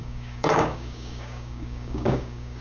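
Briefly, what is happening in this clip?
Tools knocking on a wooden hive-frame: a few scattered single knocks.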